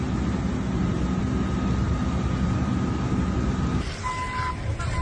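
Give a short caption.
A steady low rumble of a vehicle engine running.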